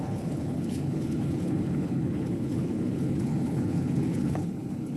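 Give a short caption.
Jet airliner cabin noise next to the wing-mounted turbofan engine on approach: a steady, loud, deep rush of engine and airflow.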